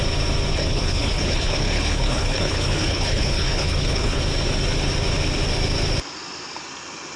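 Ford Bronco Sport Sasquatch SUV engine running with a low, steady rumble as it crawls over a dirt trail hump. It cuts off suddenly a little past five and a half seconds in, leaving quiet background with a faint steady high-pitched hum.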